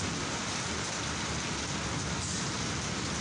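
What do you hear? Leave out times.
Heavy monsoon rain falling steadily, an even hiss of rain on the ground and roadway.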